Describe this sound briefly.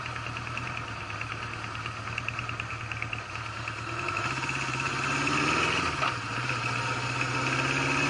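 Honda CB750 inline-four engine running on the move.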